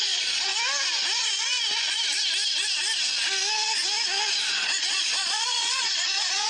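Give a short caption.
Two nitro RC buggies racing, their small glow-fuel engines buzzing and rising and falling in pitch with each blip of the throttle.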